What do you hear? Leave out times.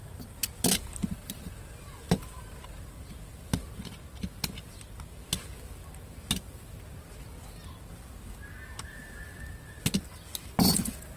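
Scattered sharp clicks and snaps of a utility knife blade and pliers cutting and stripping a thin coaxial cable's jacket and insulation.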